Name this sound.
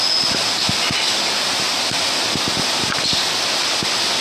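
train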